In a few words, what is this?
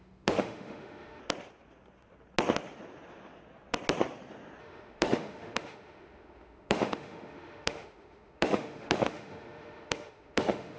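fireworks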